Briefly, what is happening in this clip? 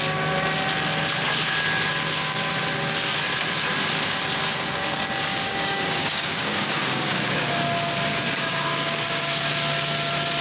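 Forestry mulcher grinding through brush and wood: continuous crushing and splintering over the steady whine of the machine, whose pitch sags slightly now and then as the cutting load changes.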